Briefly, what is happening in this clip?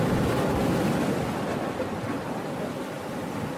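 Rough sea.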